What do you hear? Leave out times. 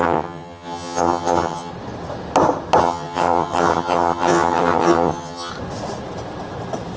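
A soft-faced mallet knocks wooden loose tenons into tight-fitting, CNC-cut mortises and taps the mating board down onto them. The knocks on wood come in quick runs of several strikes.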